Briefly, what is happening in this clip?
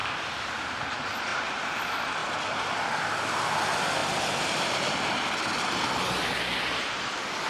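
German two-tone emergency siren (Martinshorn) on an approaching emergency doctor car, switching back and forth between two pitches.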